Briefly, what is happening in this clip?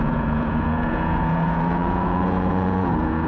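Middleweight superbike racing motorcycle engine running loud and steady.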